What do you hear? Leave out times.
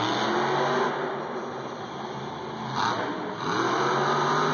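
Monster truck's supercharged V8 revving hard again and again, its pitch sweeping up and falling back. Several loud rushes of noise and bangs come through.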